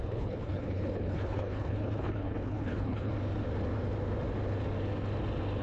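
An engine running steadily: an even, low drone that holds at the same pitch and level throughout.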